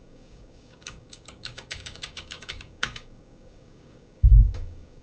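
Typing on a computer keyboard: a quick run of key clicks, ending in a harder keystroke about three seconds in. About a second and a half later comes a single low thump, the loudest sound, then one more click.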